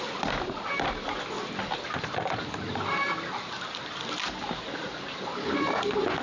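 Chickens clucking, with a few sharp knocks of a knife striking a chopping board as a pumpkin is cut: about half a second in, a second in, and again past four seconds.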